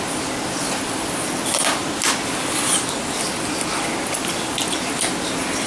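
A toddler biting into a whole unpeeled apple: a few crisp crunches of teeth on the skin. The two sharpest come close together about one and a half seconds in, with smaller clicks later.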